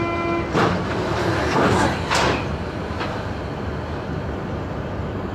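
Door-closing warning buzzer on a Z20500 commuter train, followed by the sliding doors shutting with three knocks, the loudest about two seconds in. The carriage then settles into a steady low hum.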